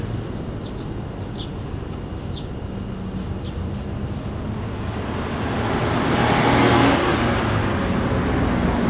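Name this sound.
vehicle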